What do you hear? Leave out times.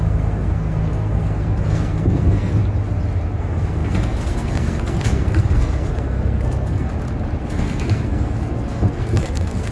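Cabin noise inside a moving city bus.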